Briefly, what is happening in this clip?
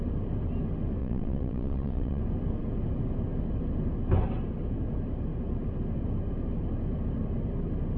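Steady low hum inside a parked car's cabin.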